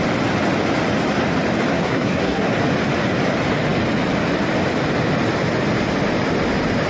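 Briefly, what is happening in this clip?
Fast, silt-grey glacial river rushing over rocks: a steady, even rush of churning water.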